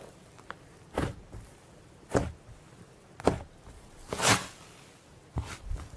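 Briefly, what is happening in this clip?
A person sniffing hard through the nose close to the microphone.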